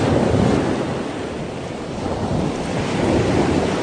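Rushing noise from the intro's sound bed, swelling about half a second in and again about three and a half seconds in, easing between the swells.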